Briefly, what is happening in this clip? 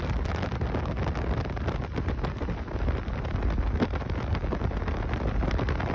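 Steady wind rush buffeting the microphone of a motorcycle moving at road speed, heaviest in the low rumble, with no distinct engine note or separate events standing out.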